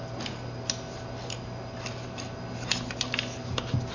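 Small scattered clicks and scrapes of fingers working the jumper clip on the speaker terminals of a 10-inch Alpine Type R subwoofer, over a steady low hum.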